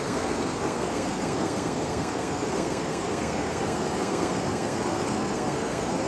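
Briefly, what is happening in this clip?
River rapids rushing steadily over rocks and boulders.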